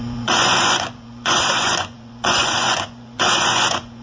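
Steady low electrical hum, overlaid from about half a second in by bursts of hiss that repeat about once a second.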